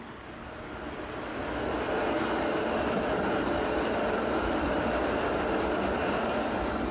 Soundscapes > Urban
The sound comes from a tram moving along steel rails, produced mainly by wheel–rail contact, the electric drive, and braking systems. It is characterized by a low-frequency rolling rumble, and rhythmic rail noise with occasional high-pitched braking squeals as the tram passes. The recording was made outdoors near a tram line in Hervanta, Tampere, using recorder in iPhone 12 Pro Max. The purpose of the recording is to provide a clear example of a large electric vehicle pass-by for basic audio processing and movement-related sound analysis.